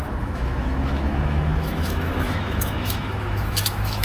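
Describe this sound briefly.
Steady low rumble of nearby traffic.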